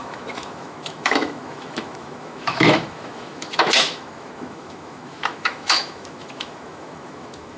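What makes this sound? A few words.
ratchet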